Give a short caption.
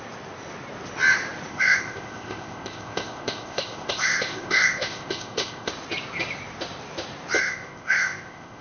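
A bird cawing.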